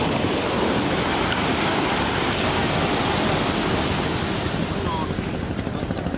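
Steady wash of small waves breaking in the shallows, with wind noise on the microphone.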